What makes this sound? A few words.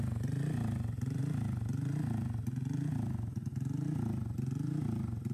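scooter engine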